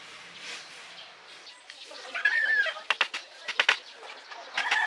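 Claw hammer tapping a nail into the wooden frame, a quick run of about six light strikes a little past halfway. A bird calls twice, once just before the strikes and again near the end.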